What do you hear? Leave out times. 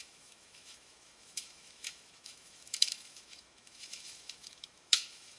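Footsteps crunching through snow and dry brush, irregular and uneven, with scattered sharp cracks of twigs.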